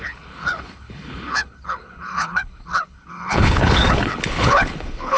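Flock of Canada geese honking as they come in to decoys, the calls repeated and overlapping. From about three and a half seconds in a loud rush of noise covers the calls, and near the end comes one sharp 20-gauge shotgun shot.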